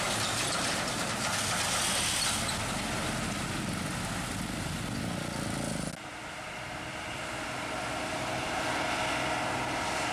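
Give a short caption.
Heavy Hino diesel trucks pulling loaded up a tight bend one after another, engines working hard under load.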